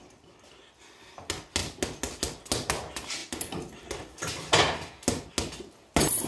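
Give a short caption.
Gloved hooks landing on a chain-hung teardrop punching bag: quick flurries of thuds with short pauses between them.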